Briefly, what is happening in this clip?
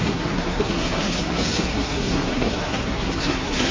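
Freight train rolling past close by, its wagons' wheels clacking over the rail joints in a steady clickety-clack.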